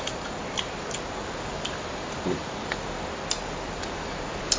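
Mouth sounds of people eating grilled chicken by hand: scattered soft clicks and lip smacks from chewing, irregular and a few a second at most, over a steady low hiss. A short low hum about two and a half seconds in.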